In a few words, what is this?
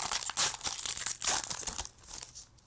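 card pack wrapper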